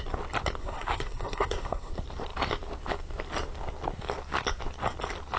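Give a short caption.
Close-miked bites and chewing of cheese pizza: crisp crackles from the crust mixed with soft, wet mouth sounds, coming in clusters as each bite is chewed.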